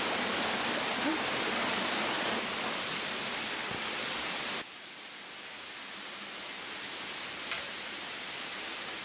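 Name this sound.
stream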